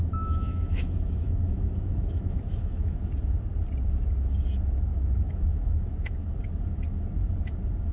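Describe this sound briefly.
Steady low rumble of a car driving on a paved road, heard from inside the cabin.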